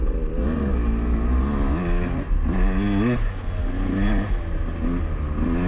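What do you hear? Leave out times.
KTM dirt bike engine revving up and down without a break as the throttle is worked along tight singletrack, with wind rumble on the microphone and scattered clatter from the bike over rough ground.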